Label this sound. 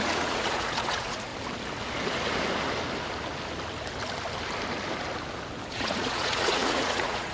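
sea waves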